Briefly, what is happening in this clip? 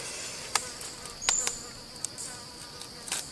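Insects buzzing steadily at a high pitch, with irregular crackling and tearing noises from roasted meat being pulled apart by hand and pieces dropped into a stone mortar.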